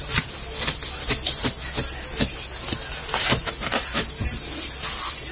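Knife slicing down through a cream-topped no-bake cake onto a wooden cutting board: faint scattered clicks and light taps, the sharpest about three and a half seconds in.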